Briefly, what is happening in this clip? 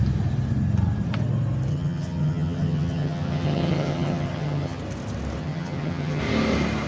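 Low, steady rumble of a motor vehicle's engine running, gradually growing fainter. A few faint clicks from small objects being handled sit on top.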